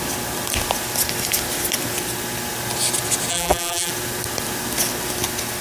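Small plastic figure parts clicking and rubbing as fingers handle and adjust a Nendoroid figure. There is a sharp click about half a second in, then scattered lighter clicks and scrapes over a faint steady hum.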